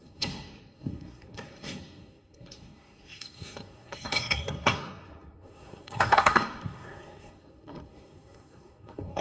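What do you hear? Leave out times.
Flanged linear bearings being set into the bored holes of a machined steel plate, with a G-clamp put on: irregular metallic clinks, knocks, scrapes and rubbing.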